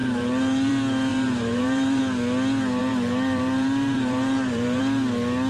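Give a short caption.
Polaris Pro RMK 800 snowmobile's two-stroke twin engine held at high revs through a wheelie.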